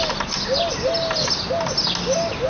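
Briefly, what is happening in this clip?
Small birds chirping throughout.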